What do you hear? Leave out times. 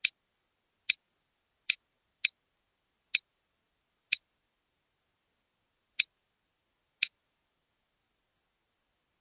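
About twenty short, sharp clicks at uneven intervals, some in quick pairs, with silence between: computer mouse clicks as the program is worked.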